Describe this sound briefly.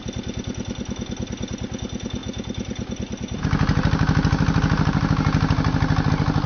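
An engine running steadily with a regular chugging pulse.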